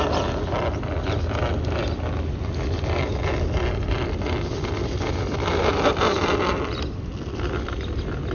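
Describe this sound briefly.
Traxxas TRX-4 scale crawler's electric motor and geared drivetrain whirring as it creeps over rocks, with tyres scraping and clicking on stone.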